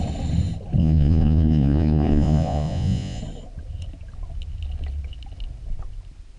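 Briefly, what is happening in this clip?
Scuba diver breathing through a regulator underwater.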